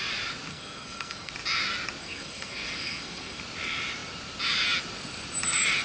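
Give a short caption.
Young rabbits cropping grass close to the microphone: short, irregular bursts of nibbling and rustling.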